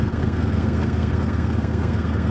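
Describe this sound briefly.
Fox-body Mustang's engine on a chassis dyno: it runs low with an uneven beat.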